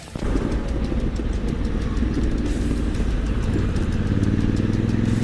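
Honda Africa Twin's parallel-twin engine running under way, with wind and road noise. The sound drops out briefly at the very start, then the engine note holds steady and edges up in pitch near the end as the bike gathers speed.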